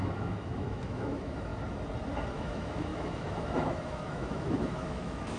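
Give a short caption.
Steady low rumble and hum inside a sleeper-train carriage, with a few soft knocks scattered through it.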